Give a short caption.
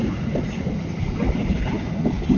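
Green parcel wagons of a train hauled by a CC206 diesel-electric locomotive rolling past, a steady rumble with wheel clicks over the rail joints.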